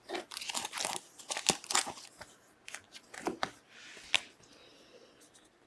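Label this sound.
plastic sleeve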